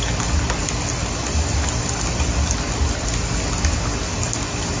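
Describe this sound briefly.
Birdbath fountain jet spraying and water droplets pattering steadily into the shallow bowl, with a low rumble underneath.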